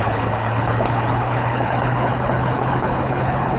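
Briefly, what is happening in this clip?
Steady low rumble of traffic on the road bridge overhead, with engine drone that shifts in pitch.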